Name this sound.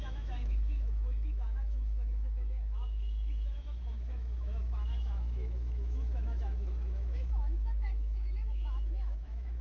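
voices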